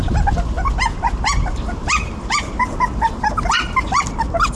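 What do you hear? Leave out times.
Young puppies whining and squealing in a rapid series of short, high-pitched cries.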